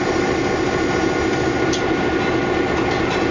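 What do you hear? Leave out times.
Cab noise of an EMD FP7 diesel locomotive under way: its 16-cylinder EMD 567 diesel engine runs steadily along with running and track noise.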